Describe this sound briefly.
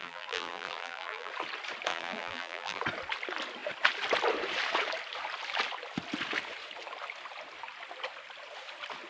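Shallow stream running over rocks.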